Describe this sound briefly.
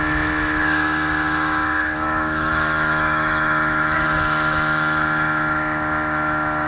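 Motorboat engine running at speed.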